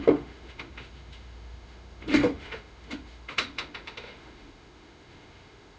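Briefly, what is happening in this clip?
Metal tool and engine-part handling on a tractor engine: scattered clanks, knocks and scrapes.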